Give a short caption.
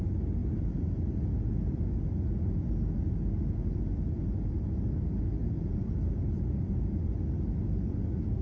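Steady cabin noise inside a Boeing 737-800 descending for landing: the CFM56 turbofan engines and the airflow over the fuselage make an even, low rumble that does not change.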